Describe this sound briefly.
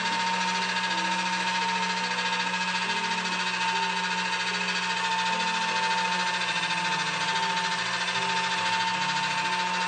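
Electric motor driving a Marcato Atlas pasta roller, starting up and running steadily with a hum and a whine while a sheet of noodle dough is rolled through.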